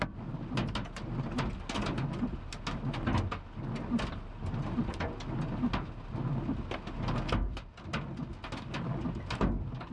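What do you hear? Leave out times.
Hail and heavy rain pelting a car's roof and windshield, heard from inside the car: a loud, dense, unbroken clatter of hard impacts over a low rumble.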